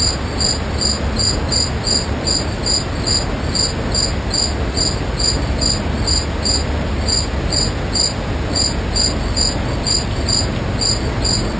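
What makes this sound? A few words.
cricket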